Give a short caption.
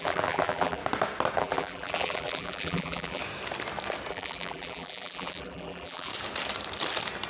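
Clear plastic cellophane wrap crinkling and crackling as it is handled and peeled off a cardboard sticker box.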